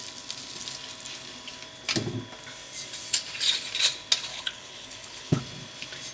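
Wooden spatula stirring a thick creamy beef mixture in a frying pan, scraping and knocking against the pan now and then, with one sharper knock about five and a half seconds in and another thud about two seconds in. Faint sizzling from the pan underneath.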